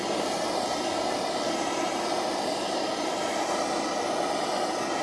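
Hand-held gas torch burning with a steady rushing hiss, played on the main-burner branch forks and vaporizer of a 1910 Stanley Steamer to preheat them so the kerosene will vaporize.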